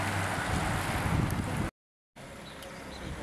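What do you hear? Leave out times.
A pack of road racing bicycles rolling past, a steady rush of tyres and wind on the microphone.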